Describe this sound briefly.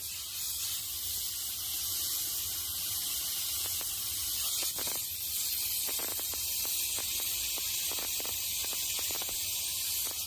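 Steam-cleaning gun hissing steadily as its jet of steam plays over a caravan's siding, with a low steady hum underneath and a few short knocks.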